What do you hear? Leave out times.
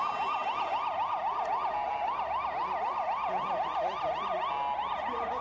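Emergency vehicle siren in a fast yelp.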